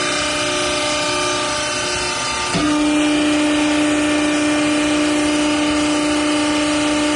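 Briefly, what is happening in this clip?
Hydraulic power unit of a vertical clothes baler running with a steady hum.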